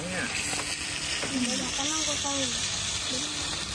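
Beef sizzling in a hot pan over a flame, a steady hiss under people's talk.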